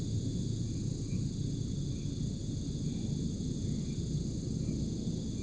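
Steady chorus of night insects: several continuous high-pitched trills at once, with faint chirps repeating, over a low steady rumble.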